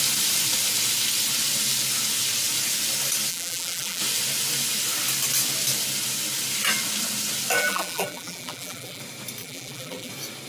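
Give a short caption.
Potato pieces sizzling in oil in a kadhai, stirred with a metal spatula that scrapes and clicks against the pan.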